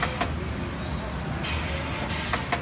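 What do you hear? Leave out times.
STEEN ST 828 chicken drumstick deboning machine running.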